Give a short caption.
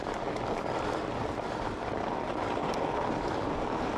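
Fat bike riding along a trail: a steady rumble of wide knobby tyres and rattling bike.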